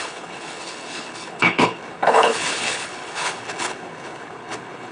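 A wooden spoon knocks sharply twice against a large aluminium pot, followed by a short rattle and rustle of dry roasted poha being stirred in it.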